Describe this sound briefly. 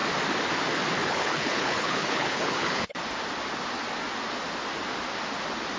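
A small stream rushing steadily.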